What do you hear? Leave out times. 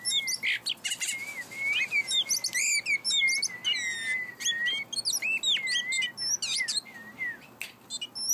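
Oriental magpie-robin calling almost without pause: a wavering twitter under a rapid stream of sharp, high chirps.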